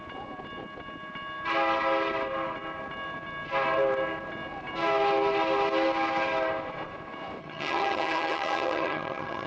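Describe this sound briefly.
BNSF diesel locomotive's air horn sounding a series of long and short blasts as the coal train approaches.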